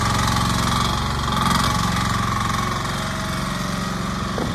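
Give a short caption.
RDT 10A mini excavator's small engine running steadily under the operator's control, its note shifting a few times as the boom, bucket and blade are worked and the machine turns.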